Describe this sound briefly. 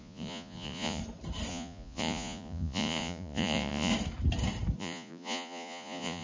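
Rough scraping or rubbing strokes repeated in quick runs.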